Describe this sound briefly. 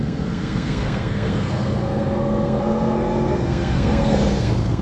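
Kawasaki Ninja ZX25R's 250 cc inline-four running through an aftermarket Akrapovic exhaust while ridden. The engine note rises and falls again and again as it accelerates and eases off.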